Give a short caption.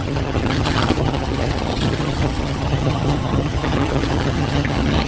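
Mountain bike riding down a leaf-covered dirt singletrack: wind buffeting the camera microphone over the steady noise of the knobby tyres rolling through dry leaves and dirt, with small knocks and rattles from the bike over bumps.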